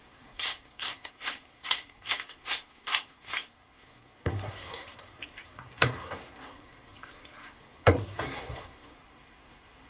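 Wooden spatula stirring saucy stir-fried pork in a wok: a run of quick scraping strokes, about three a second, then three heavier clunks of the spatula against the pan, each trailing into a scrape.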